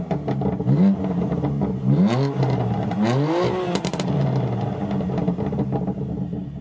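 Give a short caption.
BMW M3 F80 Competition's twin-turbo inline-six exhaust, the engine revved up and let fall back again and again, with sharp cracks and pops from the exhaust among the revs.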